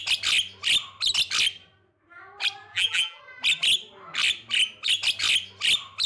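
Javan myna (jalak kebo) singing loudly: quick runs of sharp, repeated notes, with a short break about two seconds in before a second run.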